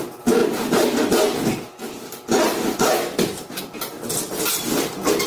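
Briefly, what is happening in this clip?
Hand saw cutting through a PVC ceiling panel, in a run of back-and-forth rasping strokes.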